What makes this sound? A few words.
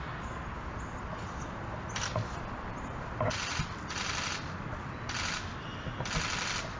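clicking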